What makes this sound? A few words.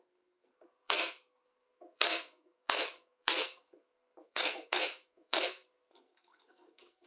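nail gun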